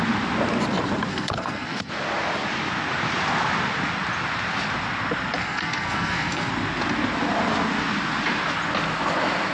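A KTM 300 two-stroke dirt bike being kicked over without firing, under steady rustling noise, with two sharp clicks about a second and a half and one and a half seconds in. The engine doesn't catch because the bike is still in gear, so the kicks spin the rear tire.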